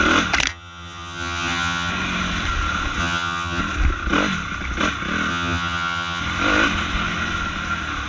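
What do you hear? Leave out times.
Honda CRF250R single-cylinder four-stroke dirt bike engine revving up and down while being ridden along a trail.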